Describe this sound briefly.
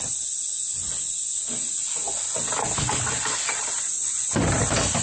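A steady high-pitched insect drone, with scattered rustling and a few knocks.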